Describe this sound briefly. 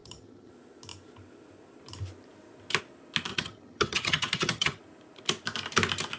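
Typing on a computer keyboard: several quick runs of keystrokes with single taps in between.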